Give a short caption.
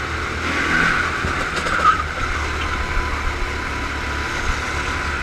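Go-kart engine heard from onboard the kart, its pitch rising and falling over and over as it accelerates out of corners and lifts into them, over a constant low rumble.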